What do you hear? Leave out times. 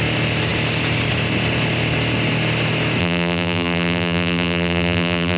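Vehicle engine running at a steady, even speed, with a low hum under constant road and wind noise.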